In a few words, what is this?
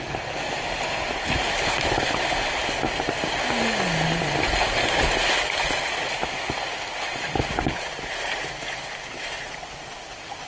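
rushing water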